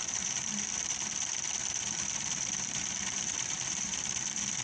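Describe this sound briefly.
The geared mechanism of a homemade model combine harvester running steadily, a continuous high-pitched whine from its small motors and gears.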